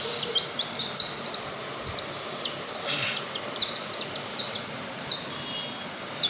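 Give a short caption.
Baby chicks peeping.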